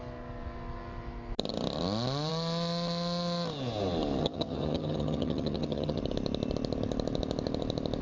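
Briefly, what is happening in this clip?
A radio-controlled model airplane's engine and propeller in flight, the pitch rising and falling as the plane climbs, turns and passes.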